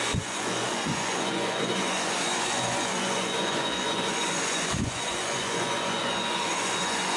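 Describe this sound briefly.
Dyson V8 cordless stick vacuum running on standard suction, a steady motor whine over the rush of air, as its floor head is pushed back and forth over carpet.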